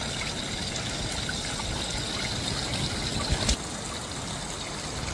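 Small spring rivulet trickling over a ledge into a hollow in the ground, a faint, steady splashing. A soft knock about three and a half seconds in.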